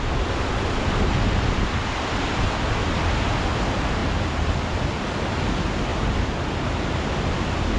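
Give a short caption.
Muddy floodwater rushing along a stony channel: a loud, steady rushing noise that swells a little at times.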